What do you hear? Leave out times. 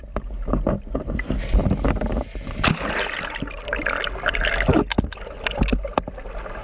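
Sea water sloshing and gurgling around a camera held just below the surface, with irregular splashes and knocks over a steady low rumble.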